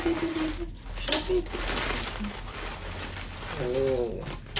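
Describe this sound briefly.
Plastic courier mailer being cut and torn open by hand, its contents pulled out: crinkling plastic with scattered sharp clicks.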